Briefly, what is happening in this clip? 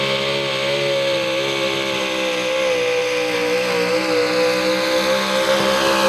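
4x4 pulling truck's engine revving hard under load as it drags the sled.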